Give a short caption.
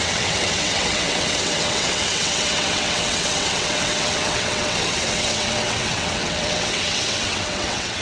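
Airbus A350-900's Rolls-Royce Trent XWB turbofans running at taxi power as the airliner rolls past, a steady jet whine over a rumble.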